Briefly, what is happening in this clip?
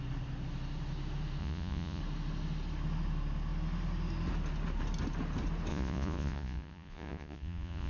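Toyota Tacoma pickup's engine pulling under load as the truck crawls up a rock ledge.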